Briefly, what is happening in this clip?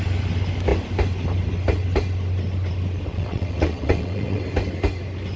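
A locomotive-hauled passenger train approaching and passing close by.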